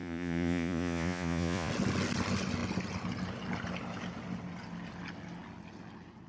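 Early propeller biplane's engine running as it flies past. It starts suddenly, then fades away gradually over the last few seconds.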